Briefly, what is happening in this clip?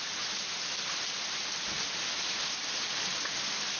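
Heavy downpour falling steadily on a flooded parking lot and parked cars.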